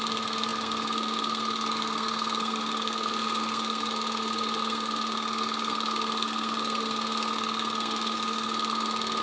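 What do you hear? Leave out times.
8mm film projector running: a steady motor hum with whirring noise, unchanging in pitch and level.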